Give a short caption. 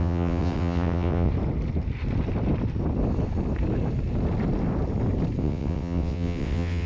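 Wind buffeting the microphone as a mountain bike rolls fast down a dirt and gravel trail, with steady tyre noise and scattered clicks and knocks from the bike over the bumps.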